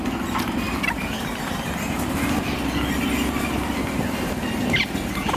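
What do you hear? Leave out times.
Wheels of a loaded trolley rolling over a concrete warehouse floor: a steady rumble and rattle carried up through the box the camera rests on.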